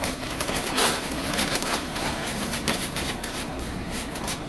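Brown kraft packing paper rustling and crinkling in irregular crackles as it is pulled off a small potted plant.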